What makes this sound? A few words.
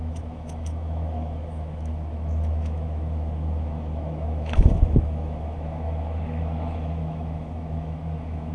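engine hum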